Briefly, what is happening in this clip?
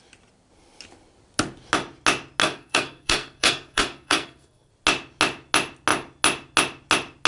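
Blacksmith's hand hammer striking hot sheet iron on a steel anvil while forging the tail of an iron butterfly. Two blows, a lull with a couple of light taps.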